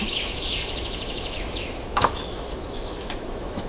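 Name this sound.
bird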